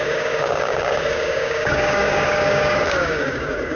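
Electric hand mixer whirring as its beaters whip egg whites toward stiff peaks in an enamel bowl, with a brief clatter about a second in. Its pitch shifts about two seconds in, then falls near the end as the motor winds down.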